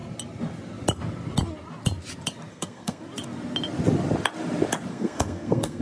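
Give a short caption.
Irregular metal-on-metal hammer blows driving the valve guides out of a truck cylinder head, with the steel guides clinking as they drop onto the concrete floor.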